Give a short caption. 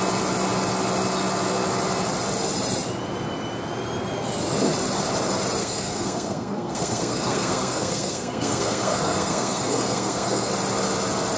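Electric passenger train running on the rails.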